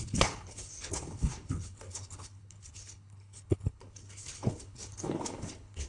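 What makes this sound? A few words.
car suspension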